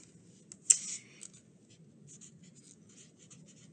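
Felt-tip marker writing on construction paper: a sharp click about a second in, then soft, faint scratchy strokes of the marker tip.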